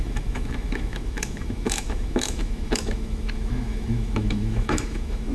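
Hand screwdriver tightening screws into the plastic housing of a Mercedes SL500 vacuum pump assembly: scattered light clicks and ticks as the screws turn, with a few louder knocks near the end.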